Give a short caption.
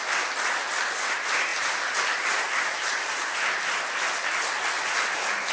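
Audience applauding, many hands clapping in a dense, steady patter that neither swells nor fades.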